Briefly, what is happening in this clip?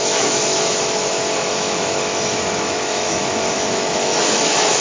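Kärcher 140-bar pressure washer running with a steady motor-and-pump whine under the hiss of its high-pressure water jet hitting a car's bodywork. The spray hiss dips briefly a few times.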